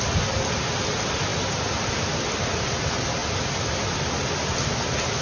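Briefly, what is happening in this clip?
Heavy rain falling steadily, an even hiss, with irregular low buffets of wind on the microphone.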